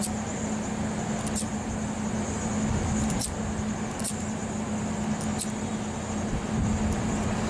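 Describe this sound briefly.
Outdoor city traffic noise, steady throughout.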